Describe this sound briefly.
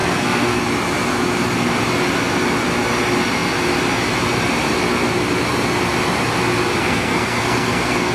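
Loram rail grinder grinding the railhead: many motor-driven grinding stones on the rail, with the train's machinery, make a loud, steady, unbroken rushing din with a steady hum under it.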